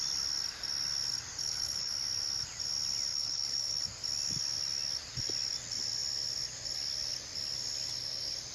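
Crickets trilling steadily in long stretches with short breaks, a thinner higher trill above them, and a faint low hum underneath.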